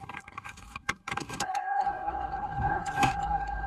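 Ignition keys jangling as the key is turned, then the Toyota's engine cranks and starts about three seconds in and settles into a high cold-start idle, near 1,800 rpm. A steady high-pitched tone sounds from about one and a half seconds in and carries on.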